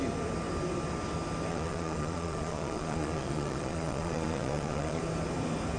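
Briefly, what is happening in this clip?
Steady hum and hiss of automated assembly machinery on a production line.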